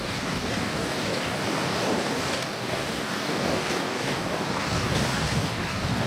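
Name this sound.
wind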